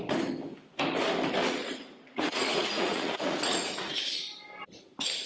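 Hand tools (pliers, a hammer, screwdrivers) clinking and clattering in several bursts as they are taken from a plastic tool case and laid out on a wooden floor.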